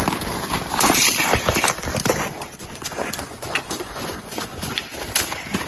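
Footsteps of several children walking on a packed snow path, an irregular run of soft crunching steps a few per second.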